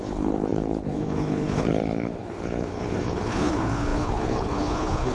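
Suzuki DR-Z400 single-cylinder engine under way, its pitch rising and dropping several times as the bike accelerates and changes gear, with wind rumble on the microphone.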